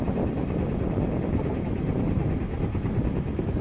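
Fishing boat's engine running, a steady low rumble.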